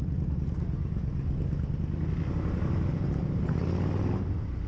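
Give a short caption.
Kymco Xciting 250 scooter's single-cylinder engine running while riding slowly in traffic, under a low rumble of wind on the microphone. The engine note rises and falls a few times as the throttle is opened and closed.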